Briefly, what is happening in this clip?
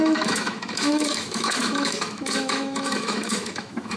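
Wooden abacus beads on a toddler's activity cube clacking as they are slid along their wires, in quick irregular runs of clicks, while a toddler sings short repeated syllables.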